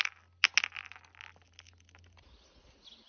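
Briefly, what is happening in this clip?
Small amber glass bottle knocking and clinking as it tumbles down stone steps.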